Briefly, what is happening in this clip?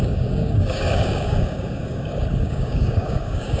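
Small waves washing over a pebble shore, with wind rumbling on the microphone.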